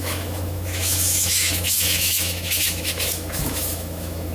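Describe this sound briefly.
Paper and plastic rustling and crinkling as a sticker sheet and a planner's cover are handled and the sheet is slid into a front-cover pocket, in short bursts.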